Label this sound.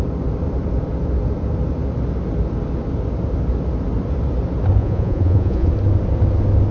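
car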